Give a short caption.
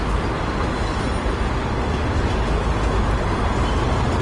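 A train of 25G passenger coaches rolls slowly past, with a steady rumble of wheels on rail.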